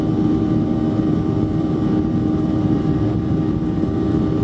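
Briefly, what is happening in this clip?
Airliner cabin noise while taxiing, heard from a window seat: the jet engines run steadily, a constant hum with several steady tones over a low rush that does not build.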